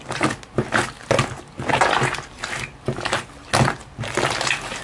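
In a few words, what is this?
slime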